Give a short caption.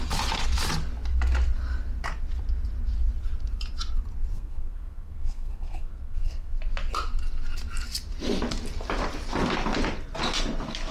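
A sealed paper photo envelope torn open by hand and the prints inside rustled out.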